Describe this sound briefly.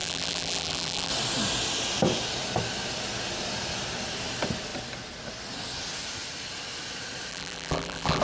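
Forge machinery running with a steady low rumble and hum. After a cut comes the hissing roar of a charcoal forge fire under a forced-air blast.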